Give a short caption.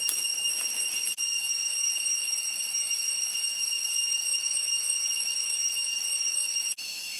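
Steady high-pitched drone of jungle cicadas, several shrill tones at once, dropping abruptly in level a few times.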